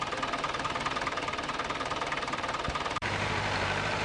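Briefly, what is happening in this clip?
Vintage tractor engines running steadily across a stubble field.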